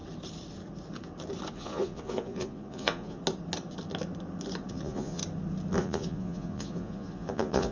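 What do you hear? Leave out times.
Origami paper being folded and creased by hand on a wooden tabletop.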